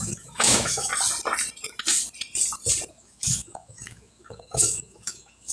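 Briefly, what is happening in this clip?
Slotted spoon knocking and scraping against a pot of boiling water as dry spaghetti is pushed down into it.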